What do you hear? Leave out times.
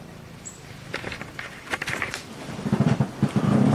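A domestic cat purring with the microphone up against its fur, mixed with rubbing and knocks as the phone is moved about.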